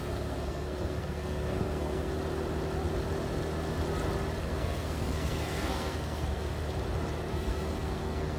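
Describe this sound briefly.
Motorbike engine running at a steady speed while riding, a constant hum, with wind and road noise over the microphone.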